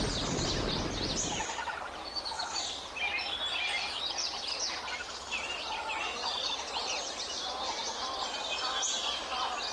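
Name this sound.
birds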